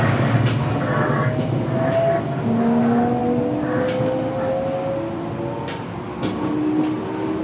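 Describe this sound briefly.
Fukuoka City Subway 1000N series electric train heard from inside the car as it pulls away and accelerates: the traction motor and inverter whine climbs in several rising tones while the running rumble builds. Wheels click over rail joints now and then.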